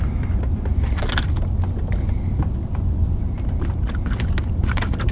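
Handling noise aboard a fishing boat as a just-landed small bass and tackle are dealt with: scattered light clicks and taps over a steady low rumble.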